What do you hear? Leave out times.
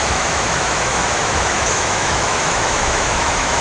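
Steady rushing hiss of outdoor ambience, even throughout with no distinct events.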